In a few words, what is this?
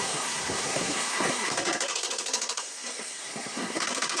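machine gun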